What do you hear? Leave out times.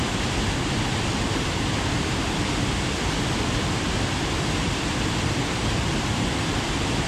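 Waterfall in spate after heavy rain: a loud, steady rush of falling water with no let-up.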